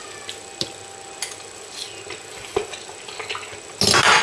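A few faint clicks of utensils against a glass dish, then about four seconds in a short, loud scraping rustle as a plastic spatula stirs vinegared sushi rice in a glass baking dish. At the very start, a pet's high whining call trails off downward.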